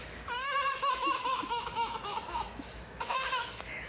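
A baby laughing: a long, high-pitched run of rapid giggles, then a shorter burst near the end.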